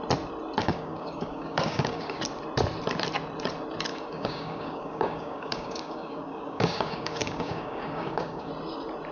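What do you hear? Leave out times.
Chopsticks clicking and tapping irregularly against a bowl and each other while stirring noodles: a scatter of short, sharp clicks.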